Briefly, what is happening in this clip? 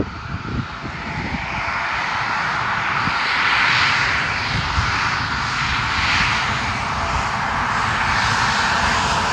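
Bombardier CRJ700 regional jet's two rear-mounted GE CF34-8C turbofans at taxi power.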